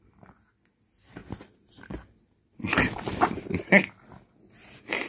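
A pug's breathing and throat noises during play, in short irregular bursts as she mouths a toy, loudest from about two and a half to four seconds in and again near the end.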